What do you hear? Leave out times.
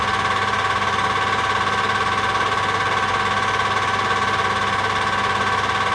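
A steady mechanical drone with several held tones over a hiss, unchanging in level throughout.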